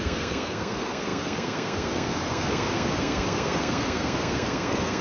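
Swollen monsoon river rushing through rocky rapids: a steady wash of fast whitewater in heavy flow.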